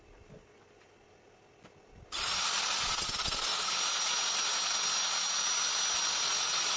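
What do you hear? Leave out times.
Angle grinder clamped to a lathe's tool post, grinding a tap held in the lathe chuck.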